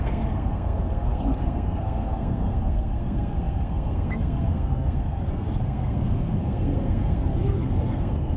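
Steady road and engine rumble heard from inside a moving vehicle at speed, with faint indistinct voices in the background.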